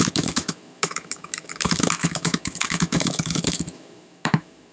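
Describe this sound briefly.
Typing on a computer keyboard.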